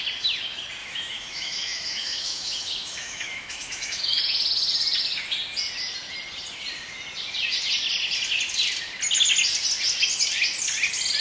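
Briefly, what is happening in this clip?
Forest ambience of birds chirping and calling.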